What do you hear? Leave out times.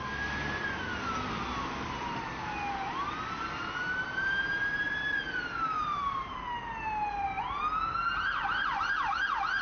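An emergency vehicle's siren sounding a slow wail.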